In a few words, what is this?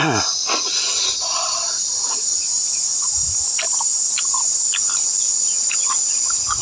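insects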